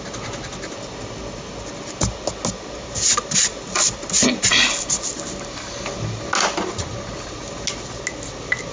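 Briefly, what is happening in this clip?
A stick eraser rubbing on drawing paper.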